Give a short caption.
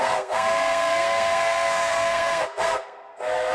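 Narrow-gauge steam locomotive chime whistle blowing a series of long and short blasts, several tones sounding together.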